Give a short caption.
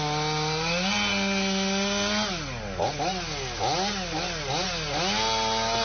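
Two-stroke Stihl chainsaw running at high revs, cutting through a log, its engine pitch dropping and climbing back again and again throughout.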